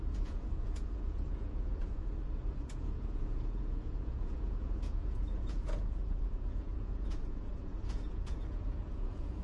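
Iveco Urbanway 12 city bus running, a steady low engine rumble with scattered short clicks and rattles.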